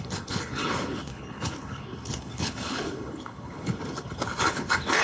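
Wet scrubbing and scraping on a concrete floor, working at clotted spoiled-meat juice stuck to the concrete: soft, uneven rubbing strokes, with one louder, sharper swipe near the end.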